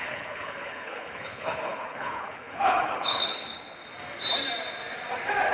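A referee's whistle blown twice, each steady blast about a second long, over players' voices and a basketball bouncing on the gym floor.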